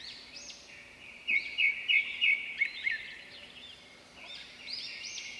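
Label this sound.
bird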